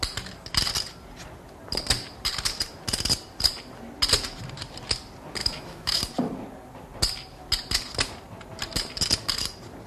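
Poker chips clicking against each other as they are handled and riffled at the table. The clicks come in short irregular clusters, one or two a second.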